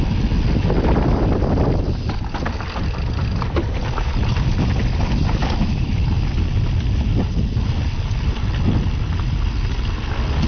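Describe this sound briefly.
Wind buffeting the microphone over the steady rumble of a downhill mountain bike's tyres running fast on a dirt trail, with frequent small rattles and knocks from the bike.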